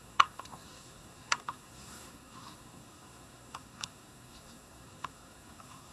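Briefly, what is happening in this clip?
Handling noise from a small die-cast model van turned in cotton-gloved hands: scattered light clicks and taps.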